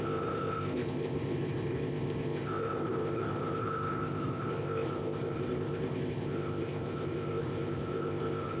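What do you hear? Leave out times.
Atlas 618 metal lathe running at steady speed with a constant motor and drive hum, as a ball turning attachment cuts the spinning metal knob; a higher whine comes and goes several times.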